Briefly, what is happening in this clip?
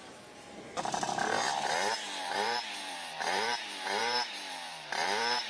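Honda Elite scooter's 72cc Polini two-stroke engine on a prototype S23 expansion pipe, ridden hard. It makes a high-pitched, rising rev in three long pulls.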